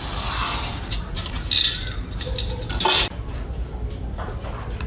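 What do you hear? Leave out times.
Hand tools being handled on a wooden board.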